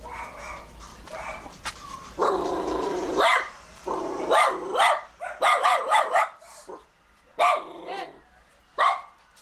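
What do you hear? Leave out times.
A dog barking repeatedly: a quick run of sharp barks.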